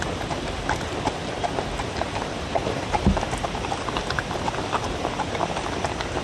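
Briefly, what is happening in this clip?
A dog eating from a wooden bowl: wet chewing and smacking with many quick, irregular clicks as it crunches chopped carrot, bell pepper, egg and meat and its muzzle knocks the bowl.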